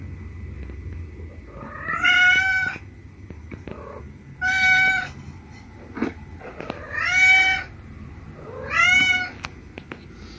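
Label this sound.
animal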